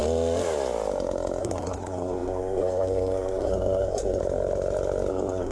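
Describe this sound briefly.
Small two-stroke engine of a pole saw idling steadily.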